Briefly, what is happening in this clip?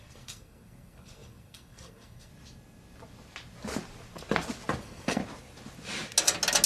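Screwdriver driving a mounting screw into a hard drive through the steel drive cage of a computer case.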